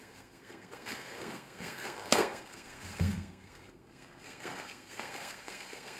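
Paper towel rustling and crinkling as a sheet is pulled off the roll and used to wipe hands, with a sharp click about two seconds in and a dull thump soon after.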